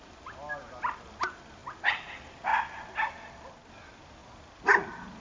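A dog barking: about seven short barks at irregular spacing, the loudest near the end.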